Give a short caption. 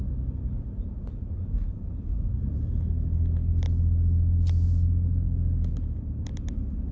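Steady low rumble of a car driving slowly, heard from inside the cabin, with a few faint scattered clicks.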